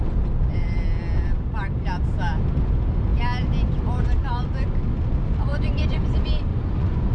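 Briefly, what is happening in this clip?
Steady road and engine noise inside the cab of a Fiat Ducato camper van driving at highway speed, with people talking over it.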